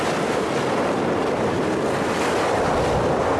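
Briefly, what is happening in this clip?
Wind buffeting the microphone over the rush and splash of water along the hull of a sailboat under way under sail.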